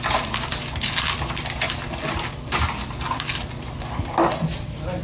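Small plastic Lite-Brite pegs clicking and rattling as they are picked from a peg tray and pushed into the board, with one sharper knock a little under four and a half seconds in.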